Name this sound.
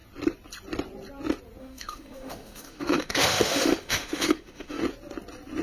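ice chewing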